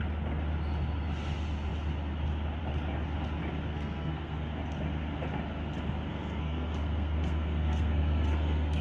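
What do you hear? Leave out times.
Passenger train coaches rolling past as the train pulls out, wheels clicking over rail joints, over a steady low engine drone.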